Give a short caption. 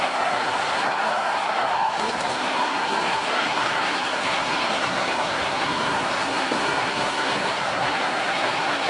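Ride-on miniature railway train rolling along its track.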